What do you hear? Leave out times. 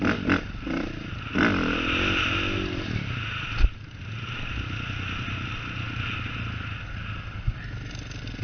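Dirt bike engine running at low, easy throttle, heard from a helmet camera.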